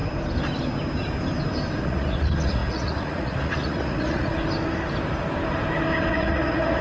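FS E.655 electric locomotive with a freight train approaching. Its steady multi-tone hum comes in about halfway through and grows louder toward the end.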